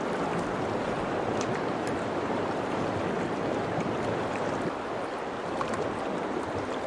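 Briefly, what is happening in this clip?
River water running steadily past a gravel shore, with a few faint ticks over the constant rush.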